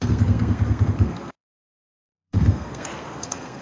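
Typing on a computer keyboard, picked up by a desk microphone, in two bursts of rapid clicking about a second apart. The sound cuts in and out abruptly with dead silence between.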